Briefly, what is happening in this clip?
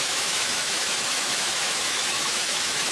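Waterfall running at low flow, water splashing down over rocks: a steady, even rushing hiss, mostly high-pitched with little deep rumble.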